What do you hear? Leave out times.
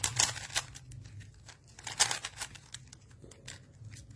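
Plastic stickerless 3x3 speed cube being turned fast by hand: quick runs of clicking and clacking as the layers snap round, with short pauses between runs.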